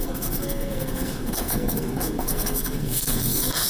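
Hand-writing on paper: a writing tool scratching out a name in quick, faint strokes, with a sharper stroke near the end.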